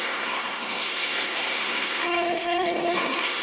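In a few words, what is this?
bandsaw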